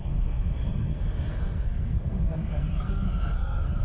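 Steady low rumble of a moving vehicle's engine and road noise heard from inside the cabin, with faint voices in the background.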